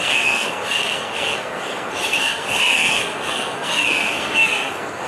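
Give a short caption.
Andean cock-of-the-rock calling at its lek.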